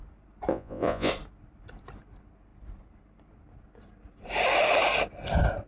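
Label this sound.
sniffing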